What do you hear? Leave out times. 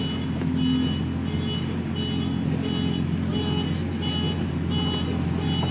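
JCB backhoe loader's diesel engine running steadily under work.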